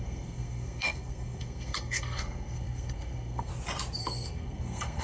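Scattered light clicks and metallic taps of brass cartridge cases being handled and a Lee powder measure being worked, with one sharper click about a second in, over a steady low hum.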